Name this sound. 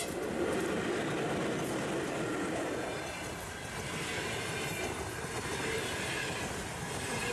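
passenger train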